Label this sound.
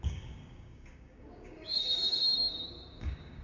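whistle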